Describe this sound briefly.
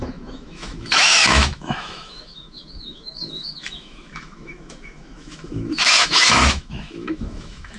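Cordless drill run in short bursts.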